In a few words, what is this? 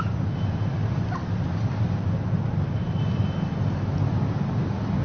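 monkey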